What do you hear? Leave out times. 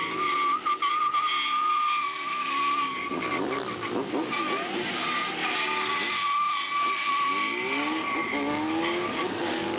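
Sport bike's inline-four engine revving up and down in quick, uneven bursts while the bike spins in tight circles.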